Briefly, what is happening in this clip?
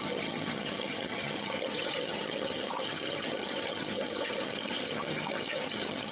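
Water running from a tap onto a steel plate of vegetables as they are washed.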